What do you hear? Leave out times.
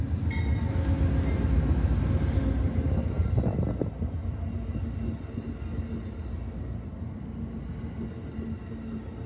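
Amtrak GE Genesis diesel locomotive hauling stainless-steel passenger cars, approaching and passing at speed.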